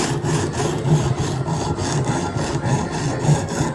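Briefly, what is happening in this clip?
Sharpening stone on a guided-rod knife sharpener rubbed rapidly back and forth along a small pocket knife blade.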